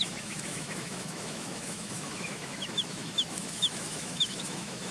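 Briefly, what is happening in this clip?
Young chicks peeping: short high peeps in quick runs, over a steady low background hum.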